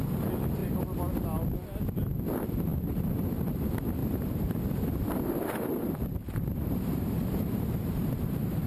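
Wind buffeting the microphone during a parachute descent under an open canopy: a loud, steady low rumble with gusty dips.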